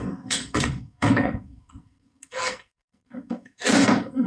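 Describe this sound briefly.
Handling noise from fitting a wheel onto a lawn mower's front axle bolt.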